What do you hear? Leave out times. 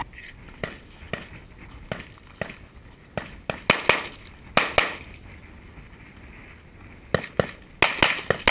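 Pistol shots fired in quick pairs, in several strings with pauses between, from a shooter moving through a practical-shooting course.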